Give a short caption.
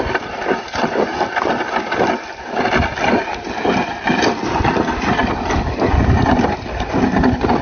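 A pair of oxen pulling a wooden plough through dry, stony soil: irregular hoof steps and footfalls over the scrape of the plough in the earth.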